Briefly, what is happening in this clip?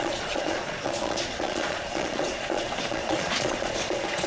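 Footsteps crunching and scraping over plaster debris and litter on a hard floor, an uneven patter of small crackles with a few sharper clicks.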